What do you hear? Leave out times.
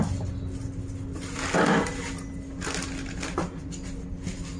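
Scattered clinks, clicks and knocks of a new two-burner glass-top gas stove being handled: its knobs turned and its brass burner caps and steel pan supports lifted and set down.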